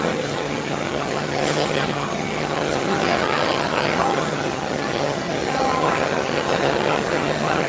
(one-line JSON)
{"title": "Cl., Medellín, Antioquia, Colombia - Zona de comida ingeniería", "date": "2021-09-24 12:54:00", "description": "Zona de comidas ingeniería Universidad de Medellín, día soleado, hora de almuerzo.\nCoordenadas: LN 6°13'48 LO 75°36'42\nDirección: Universidad de Medellín - Zona de comida Ingeniería\nSonido tónico: Conversaciones, pasos\nSeñal sonora: ruidos de sillas y platos\nGrabado con micrófono MS\nAmbiente grabado por: Tatiana Flórez Ríos - Tatiana Martinez Ospino - Vanessa Zapata Zapata", "latitude": "6.23", "longitude": "-75.61", "altitude": "1571", "timezone": "America/Bogota"}